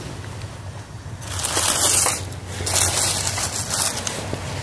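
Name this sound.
dry leaves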